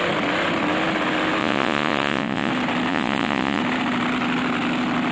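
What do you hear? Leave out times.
Supercharged alcohol-burning engine of a 1977 Sanger picklefork drag boat, freshly built and on its first startup, running loud and uneven. Its pitch wavers and drops out briefly several times.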